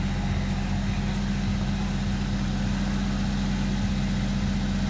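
A motor running steadily, making an even low hum with no change in pitch.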